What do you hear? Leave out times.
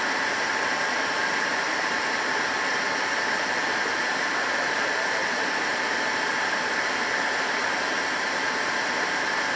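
Rolls-Royce Conway turbofans of a Handley Page Victor K2 running on a ground engine run, heard inside the cockpit: a steady jet rush with a high whine.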